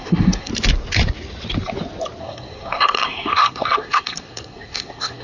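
A spoon clicking and scraping inside a coconut crab's claw shell as the meat is scooped out: irregular sharp clicks, busiest about two and a half to three and a half seconds in.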